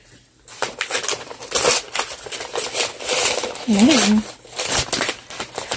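Paper wrapping on a book parcel being torn and crinkled off in a run of irregular rustles and rips, starting about half a second in.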